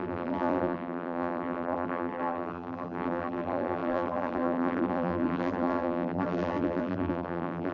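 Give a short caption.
Jet noise of a Sukhoi Su-37 fighter's twin turbofan engines as it flies overhead.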